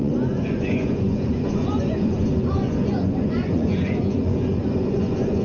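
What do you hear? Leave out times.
Motion-simulator ride cabin tilting its seated riders onto their backs into the vertical launch position, with a steady low mechanical rumble and hum. Faint voices come and go over it.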